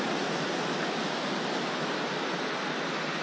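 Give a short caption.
Surf washing ashore in a steady, even rush.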